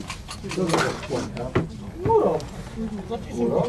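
A man laughing and people's voices, with a couple of sharp knocks about a second and two seconds in.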